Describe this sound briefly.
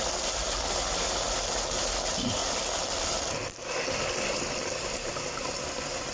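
Pineapple chunks simmering in sugar syrup in a pot, a steady bubbling and fizzing as the syrup boils down toward a glaze.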